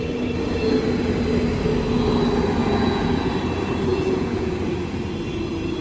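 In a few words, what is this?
train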